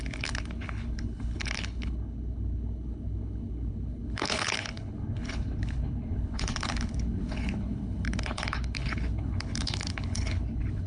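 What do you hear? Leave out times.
A dry, crumbly coloured crust being cracked and crumbled apart by hand.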